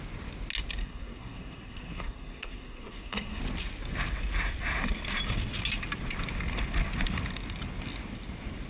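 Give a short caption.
Light scraping, tapping and clicking as a hand works against a wooden nest box and a dead tree trunk, over a low wind rumble on the microphone.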